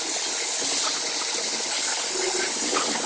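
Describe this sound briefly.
Compressed-air paint spray gun hissing steadily as it sprays paint, with a few brief breaks where the trigger is let off.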